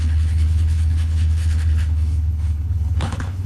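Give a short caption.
Graphite pencil hatching on drawing paper.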